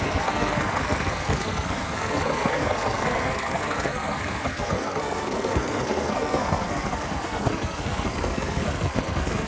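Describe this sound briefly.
Steady rotor and engine noise of a helicopter, heard from on board.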